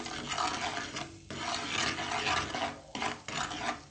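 Metal spoon stirring and scraping chilli powder, turmeric and salt through hot bubbling oil in a non-stick frying pan: spices being fried for an egg fry masala. About three sweeping strokes, fading near the end.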